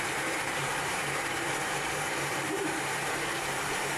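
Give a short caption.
3D-printed plastic model of a Ford flathead V8 running, its moving parts and front fan turning with a steady whir and a low hum.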